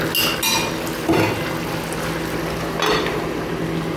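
Metal cookware clinking as a frying pan of simmering chicken adobo is covered: four sharp clinks with a short ring, from an aluminium lid and utensil knocking against the pan, over a low steady hum.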